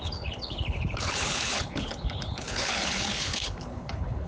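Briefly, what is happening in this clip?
Two rustling, scraping noises of gloved hands pressing potting mix and tomato foliage down into a glazed pot.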